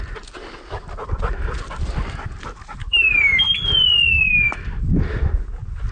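A setter panting, with footsteps on rocky ground. About three seconds in, two high whistle-like tones glide slowly downward, the second lasting about a second.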